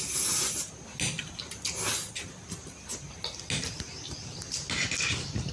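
A person slurping and chewing Maggi instant noodles eaten with a fork, the fork clinking sharply against the plate twice, about one and three and a half seconds in.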